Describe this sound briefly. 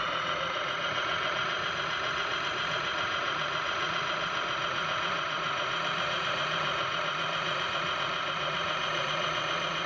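An RC Liebherr LRT 1100-2.1 crane model running with a steady engine-like drone and motor whine as it hoists a load.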